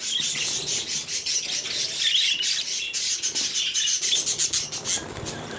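A flock of budgerigars chattering continuously: a dense, raspy warble of many overlapping scratchy chirps and clicks.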